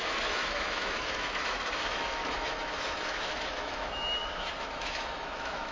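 MÁV M62 'Sergei' diesel locomotive, with its two-stroke V12 engine running, hauling freight wagons slowly along the track while shunting. Rolling wagons are heard along with the locomotive, with a short high squeal about three and a half seconds in and a few sharp clicks near the end.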